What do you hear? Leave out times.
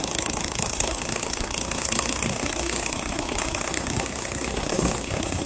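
Vehicle engine running with a fast, rough pulse, mixed with steady rushing noise from riding along.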